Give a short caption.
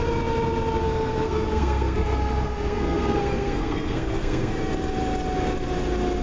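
Federal Q mechanical siren winding down, its wail falling slowly and steadily in pitch, over the fire engine's low engine rumble, heard from inside the cab.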